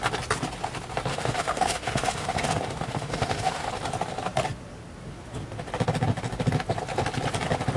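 A metal spoon stirring a thick, syrupy fake-blood mixture in a plastic tub: a fast run of clicks and scrapes against the plastic. It stops after a sharp knock just past halfway, pauses about a second, then goes on.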